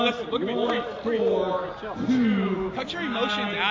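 Men's voices talking indistinctly in a close group, at a moderate level. Near the end one man's voice starts speaking up clearly.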